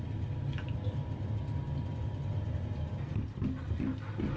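Steady low hum in a kitchen, with several sharp knocks in the last second and a half as the glass blender jar of freshly blended oat milk is handled.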